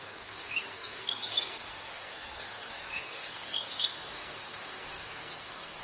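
Outdoor ambience: a steady hiss with short, high bird chirps scattered throughout, the loudest about four seconds in.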